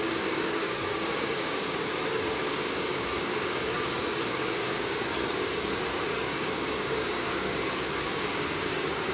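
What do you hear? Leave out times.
Steady rushing noise of moving air from a running blower, holding an even level throughout with no pauses.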